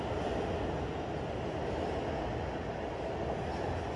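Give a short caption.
New York subway R160 train pulling out of a station and running past: a steady loud rumble of wheels on rail and motors.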